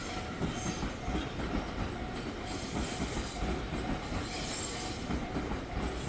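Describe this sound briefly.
A Japanese level-crossing warning bell rings in quick, evenly repeating dings.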